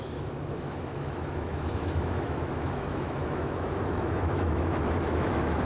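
Low rumble of an Atlas V rocket's RD-180 engine in powered ascent, growing steadily louder.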